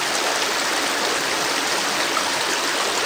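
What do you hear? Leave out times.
Water rushing steadily over a dam spillway: an even, unbroken rush of falling water.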